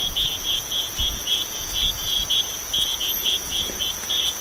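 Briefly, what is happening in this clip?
Night insects.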